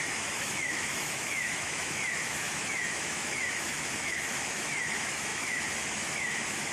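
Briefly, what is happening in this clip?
Night jungle ambience.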